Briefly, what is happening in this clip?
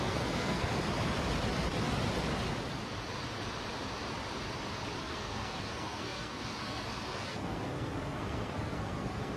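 Rushing stream water.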